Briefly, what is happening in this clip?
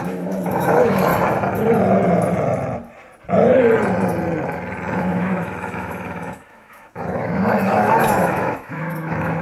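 Dogs growling in a tug-of-war over a rope toy: play growling. It runs as long, continuous rumbles that rise and fall a little in pitch.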